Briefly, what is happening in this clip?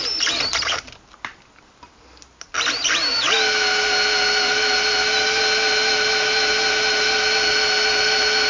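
Electric drill spinning the crankshaft of a hand-built 90cc V6 model engine, turning it over unpowered to check that everything runs smoothly. After a few clicks and a short first burst.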